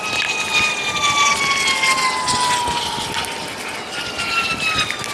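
A distant siren wailing, its tone sliding slowly down in pitch twice, with a sharp click about half a second in.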